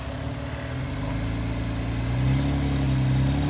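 Jeep Wrangler Rubicon's engine revving up under load as it crawls over the trail, its pitch rising from about half a second in and then holding higher and louder.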